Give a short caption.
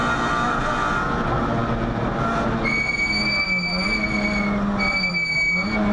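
Peugeot 106 rally car engine at high revs, heard from inside the cockpit, pulling hard with a couple of brief dips in revs.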